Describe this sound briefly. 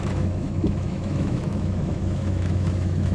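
Car engine running at idle, heard from inside the cabin as a steady low hum with a faint wavering tone above it. Rain and wind make a faint hiss on the car, with a few soft knocks.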